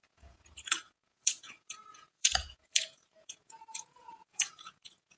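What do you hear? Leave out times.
Close-up eating sounds: a string of sharp, wet clicks from chewing syrupy gulab jamun and kheer, with a metal spoon clicking in the bowl as a gulab jamun is scooped up.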